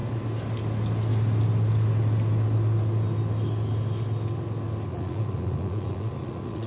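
A low, steady motor hum that swells about one and a half seconds in and slowly fades, with a few faint crunches from kittens chewing shrimp shells.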